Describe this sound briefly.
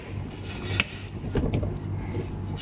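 A spanner and hands working a fastener on a car's plastic wheel-arch liner: scattered clicks and knocks of metal on the fastener, with plastic rubbing and scraping between them over a steady low hum.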